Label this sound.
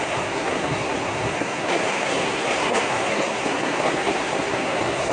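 stream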